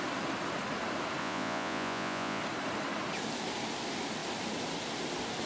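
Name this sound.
river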